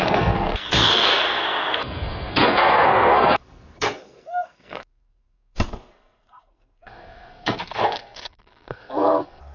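Shotgun blasts, about half a dozen sharp bangs a second or two apart, each followed by a short noisy ring-out; the loudest comes about half a second in.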